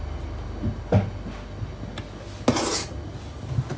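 A spoon scraping as cake batter is scooped and dropped into a muffin pan: a short scrape about a second in and a longer, louder one near three seconds.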